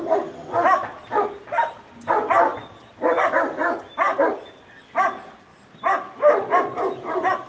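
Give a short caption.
Dogs shut in kennels barking in rapid runs with short pauses between them: alarm barking at a leopard prowling just outside the kennels.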